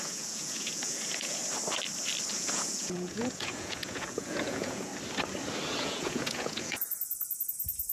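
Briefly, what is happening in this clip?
Scuffs and footsteps on rock with occasional sharp clinks while a hiker climbs down a steep rock face holding a fixed steel chain, over a steady high hiss.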